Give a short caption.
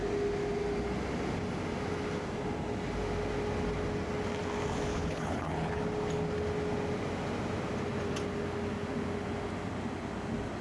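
Two coupled trams passing close by and pulling away along the street track.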